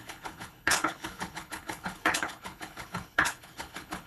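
Chef's knife rapidly chopping fresh seaweed on a wooden cutting board: quick, even taps of the blade on the board, about seven a second, with a few harder strokes.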